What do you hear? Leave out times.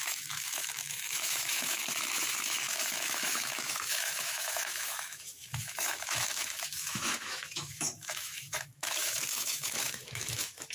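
Dry sand-and-cement powder and a compacted sand-cement ball crumbled, rubbed and sprinkled by hand.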